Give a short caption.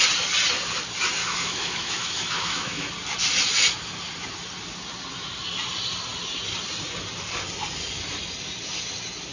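Water jet spraying onto a truck's metal body and chassis: a continuous hiss that surges louder in bursts as the jet sweeps across the surfaces.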